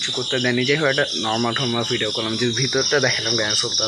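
Crickets chirping in a steady, high-pitched trill under a young man's talking.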